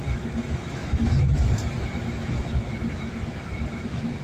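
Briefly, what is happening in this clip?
Car driving on a busy highway: steady low road and engine rumble.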